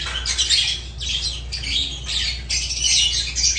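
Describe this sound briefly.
Fischer's lovebirds chattering and squawking: dense, high-pitched chirps coming in busy bursts with short lulls between them.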